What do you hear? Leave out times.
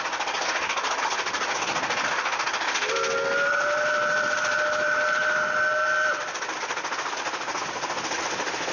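Double-headed steam train working toward the listener, its exhaust and running noise growing steadily louder as it approaches.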